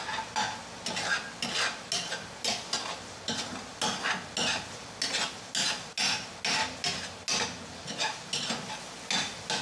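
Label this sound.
spatula stirring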